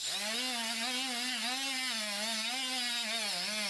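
Battery-powered Milwaukee die grinder spinning up and running a wire brush against the rusty axle collar nut, scouring off rust. The motor pitch wavers as the brush bears down and eases off, over a harsh scraping hiss from the wire on the metal.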